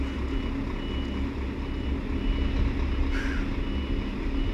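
Scania R730 trucks' V8 diesel engines running steadily at low speed, with a brief hiss about three and a half seconds in.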